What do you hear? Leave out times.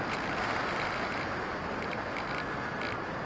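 An RC plane's motor and propeller whine steadily.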